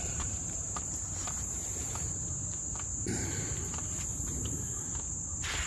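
Insects chirring in a steady high-pitched drone, with a few faint clicks. A short rustle of noise comes in near the end.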